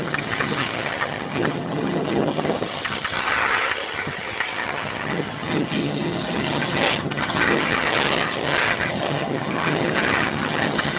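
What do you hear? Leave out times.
Wind buffeting the microphone of a camera moving downhill on skis, mixed with the steady hiss and scrape of skis sliding over snow.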